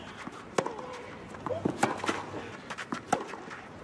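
Tennis ball struck by rackets in a rally on a clay court, sharp hits about every second and a bit, with fainter bounces and footfalls between.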